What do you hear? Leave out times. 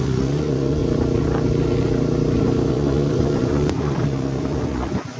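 Kawasaki Ninja 300's parallel-twin engine running through a loud aftermarket exhaust, holding a steady note.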